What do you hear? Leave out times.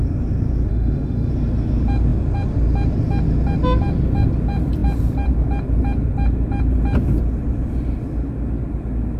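Steady low rumble of a car's engine and road noise heard from inside the cabin.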